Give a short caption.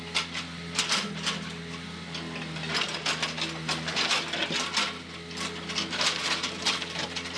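Volvo EW55B wheeled excavator's diesel engine running steadily under load while its bucket digs and scrapes through rocky soil, with frequent knocks and clatter of stones against the steel bucket.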